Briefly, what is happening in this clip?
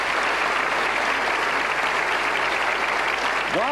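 Large theatre audience applauding, starting abruptly and holding steady.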